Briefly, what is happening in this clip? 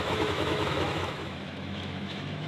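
Light super stock pulling tractor's turbocharged engine at full power under sled load, with a high steady turbo whistle over the engine noise.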